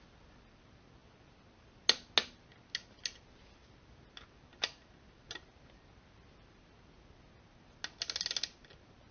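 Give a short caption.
Socket ratchet spinning valve-cover bolts down in three short bursts.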